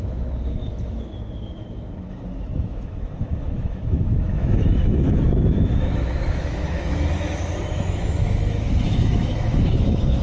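Kirovets articulated tractor's diesel engine running under load as it moves, getting louder about three and a half seconds in, with a high whine that climbs in pitch over the next few seconds.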